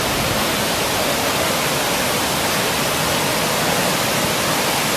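Steady rushing of a waterfall cascading over rocks, an even hiss with no breaks.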